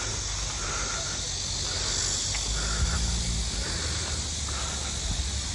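Outdoor valley ambience: the steady rush of stream water with a low rumble underneath, and a short insect chirp repeating about every two seconds.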